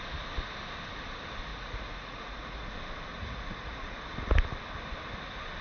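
Wind buffeting the microphone over a steady hiss of surf, with one loud low thump about four and a half seconds in.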